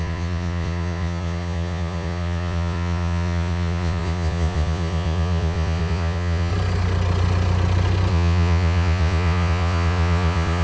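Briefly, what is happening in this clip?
Diesel tractor engines running with a steady deep drone.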